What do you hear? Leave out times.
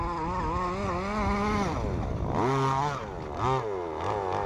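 Redcat Rampage XB RC buggy's small two-stroke gas engine, fitted with its stock pipe, revving up and falling back again and again as the buggy is driven hard.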